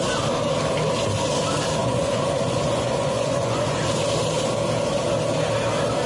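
Kitchen sink faucet running, a steady rush of water while dishes are washed in the sink.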